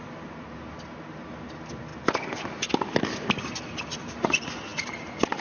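A tennis rally on an indoor hard court: sharp racket strikes and ball bounces with short shoe squeaks, starting about one and a half seconds in over a hushed arena crowd.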